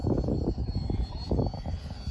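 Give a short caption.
Radio-controlled model airplane flying overhead.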